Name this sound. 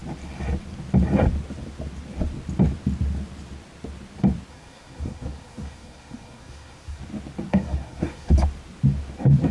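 kayak hull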